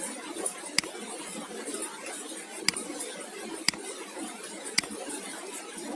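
Steady hiss with four sharp clicks spaced about one to two seconds apart.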